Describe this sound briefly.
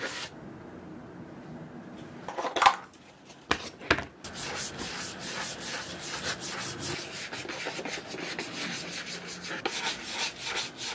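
A cloth, a bristle brush and a small dauber rubbing over a shell cordovan leather shoe in quick, close strokes.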